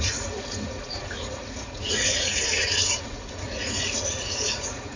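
Vegetables, likely potatoes, being rinsed and rubbed by hand under a running kitchen tap, with water splashing into the sink. The water comes in two louder spells of about a second each, a little after the start and again near the end.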